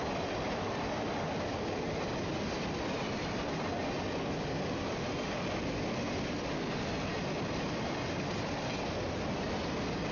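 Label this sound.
freight train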